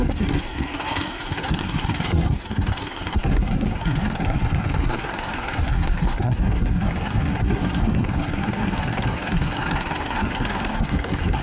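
Swaraj 843 XM tractor's three-cylinder diesel engine idling steadily.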